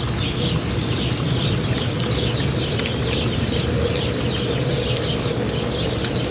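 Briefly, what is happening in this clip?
Many small birds chirping together in a dense, continuous chorus, with scattered faint ticks over a steady low hum.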